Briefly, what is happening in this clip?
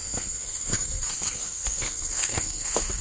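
Footsteps walking at a steady pace on a grassy dirt track, over a steady high-pitched chorus of insects.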